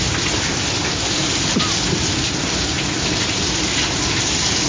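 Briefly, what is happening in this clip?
Heavy rain pouring down steadily, splashing on paving and plants. A few sharp taps stand out.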